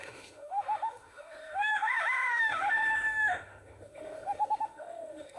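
A rooster crowing once, starting about two seconds in and lasting nearly two seconds, with hens giving short repeated clucks before and after it.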